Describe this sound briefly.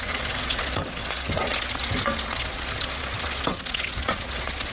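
Sliced onions and dried red chillies sizzling in hot oil in an aluminium pan, with a metal slotted spoon scraping and clicking against the pan as it stirs.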